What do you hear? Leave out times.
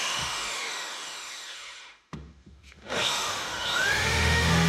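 Power drill boring into the aluminium gunwale of a boat: a few light clicks.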